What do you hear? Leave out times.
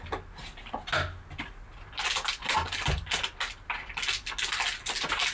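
Cutting and peeling the plastic shrink-wrap off a sealed trading-card box, with sharp clicks and taps of the blade and the cardboard box being handled.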